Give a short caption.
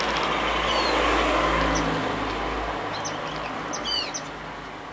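Small aviary finches and canaries chirping.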